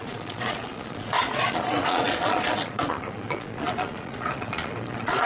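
Metal ladle stirring thick masala in a metal kadai, scraping against the pan in a string of uneven strokes from about half a second in. The sharpest scrapes come about one and a half seconds in and near the end.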